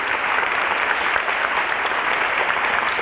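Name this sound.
applause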